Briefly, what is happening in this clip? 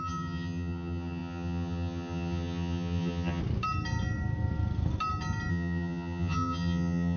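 Electric level-crossing warning bell (genta) with a dome-shaped gong.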